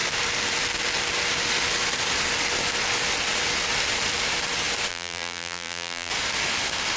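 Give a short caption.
Steak and sausages sizzling on a hot grill alongside vegetables: a steady hiss with a few faint crackles.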